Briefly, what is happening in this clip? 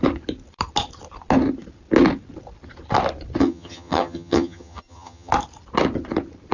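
Close-miked crunching and wet chewing of a crumbly white-and-grey block in the mouth.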